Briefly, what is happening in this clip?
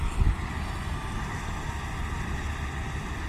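Combine harvester running steadily as it cuts wheat, a continuous mechanical drone, with wind rumbling on the microphone.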